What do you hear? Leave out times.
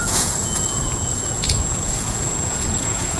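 Outdoor ambience: a steady, high-pitched insect drone runs throughout, over a low rumble, with a few faint clicks and a couple of brief chirps.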